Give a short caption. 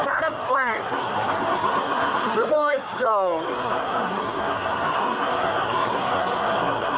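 Florida East Coast Railway intermodal freight train's double-stack container well cars rolling past at about 40 mph: a loud, steady rumble of steel wheels on the rails.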